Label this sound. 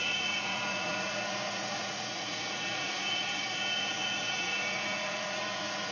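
blender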